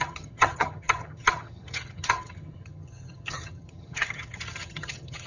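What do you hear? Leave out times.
Crushed hazelnuts scattered by hand from a glass bowl onto wet güllaç sheets in a metal tray.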